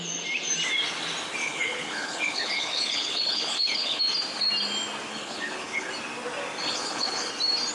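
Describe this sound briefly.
Small birds chirping and singing, with many short high calls repeating one after another, over a steady background hiss.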